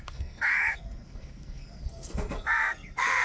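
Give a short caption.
A flock of house crows cawing repeatedly, several birds calling in quick runs and over one another.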